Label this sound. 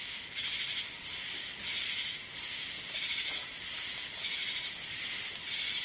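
insects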